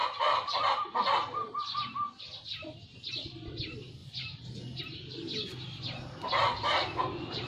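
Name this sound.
bird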